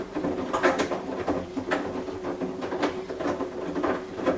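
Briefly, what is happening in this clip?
Samsung Eco Bubble front-loading washing machine tumbling a load on its fast wash cycle.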